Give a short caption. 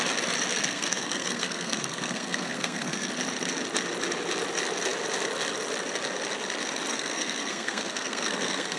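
Model train running along the layout's track: a steady mechanical whirring with fine, rapid clicking from the wheels and running gear.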